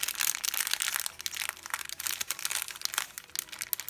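Thin clear plastic bag crinkling and crackling as fingers handle it and pick it open, in quick irregular crackles. One loud sharp crack comes near the end.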